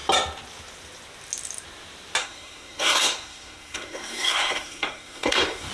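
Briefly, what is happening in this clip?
Oiled paratha frying on a flat nonstick tawa, sizzling quietly, with scattered short scrapes and taps of a metal spatula against the pan.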